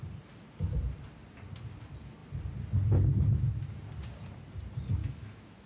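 Handling noise from a handheld microphone as it is moved and fitted into its stand: a few low, muffled thumps and rumbles, the loudest about two and a half seconds in.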